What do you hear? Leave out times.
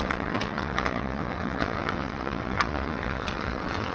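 Toy train cars rolling along sectional track: a steady low running hum with irregular, sharp light clicks as the wheels pass over the rail joints.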